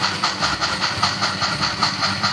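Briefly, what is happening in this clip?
Sound-equipped HOn3 model steam locomotive chuffing in a steady, quick rhythm as it pulls its train.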